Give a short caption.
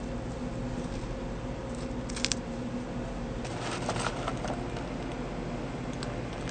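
Light scraping and patter of fruit pieces being slid off a plastic cutting board and spooned onto a crepe, over a steady machine hum.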